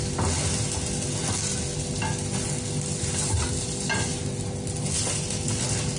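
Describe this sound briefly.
An egg frying in hot oil in a pan.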